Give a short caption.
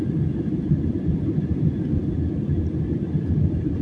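Cabin noise of an Airbus A320-family airliner climbing after takeoff: a steady deep rumble of jet engines and rushing air, with a faint steady hum higher up.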